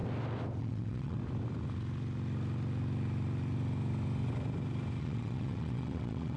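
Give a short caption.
2020 Harley-Davidson Forty-Eight's 1200 cc air-cooled V-twin breathing through Khrome Werks slip-on mufflers, running steadily at highway cruising speed.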